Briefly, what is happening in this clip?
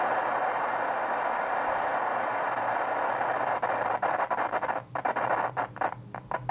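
Homemade Geiger counter's output through a computer speaker.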